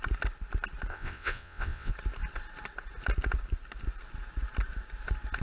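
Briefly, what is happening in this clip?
Mountain bike descending a rough dirt singletrack, recorded from the rider's camera: frequent irregular knocks and rattles from the bike and camera mount over bumps, over a constant low noise of tyres and wind.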